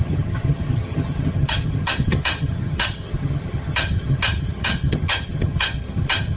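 Claw hammer striking the end of a screwdriver held against a stuck spin-on oil filter on a Ram 1500's 5.7 Hemi, about a dozen sharp metallic blows in quick succession starting about one and a half seconds in, with a steady low hum underneath.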